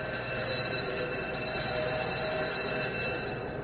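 A steady, high-pitched ringing tone made of several pitches sounding together, starting suddenly and cutting off shortly before the end.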